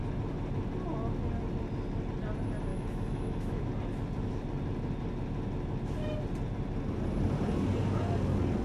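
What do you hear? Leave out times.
Diesel engine of a 2012 NABI 416.15 (40-SFW) transit bus heard from the back seats, running steadily.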